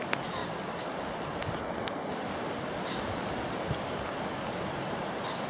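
Steady outdoor rushing noise, with short, high chirps and faint ticks scattered through it.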